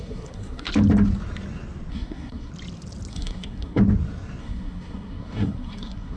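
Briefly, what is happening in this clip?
Canoe being paddled.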